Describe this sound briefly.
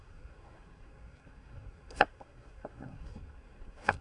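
Kitchen knife cutting a peeled potato on a wooden cutting board.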